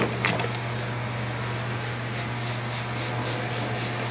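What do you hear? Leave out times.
Steady low electric hum.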